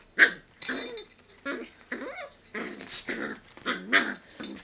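Two beagles, an adult and a two-month-old puppy, play-fighting: a quick string of short play growls and yips.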